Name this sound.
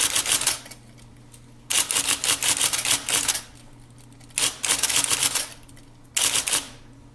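typewriter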